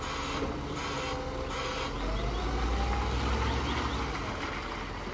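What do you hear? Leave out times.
Side-loader garbage truck's diesel engine running while its hydraulic arm lifts and empties a wheelie bin.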